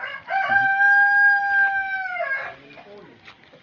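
A rooster crowing once: one long crow held for about two seconds, rising at the start and falling away at the end.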